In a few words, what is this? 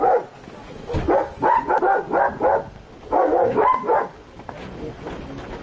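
dog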